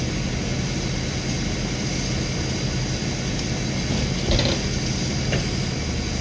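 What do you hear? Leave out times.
1996 bucket truck's engine running steadily.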